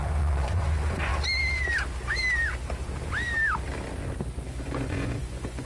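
A 19-day-old kitten mewing three times, short high-pitched cries that rise and fall, heard over a low steady rumble.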